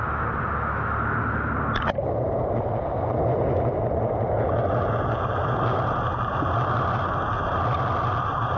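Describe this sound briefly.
Small fishing boat's engine running steadily.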